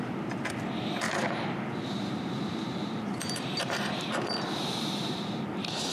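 Rustling of hands working a thin braided kite line, pulling fibres out of the braid to taper it, with a few light clicks, a cluster of them about three seconds in.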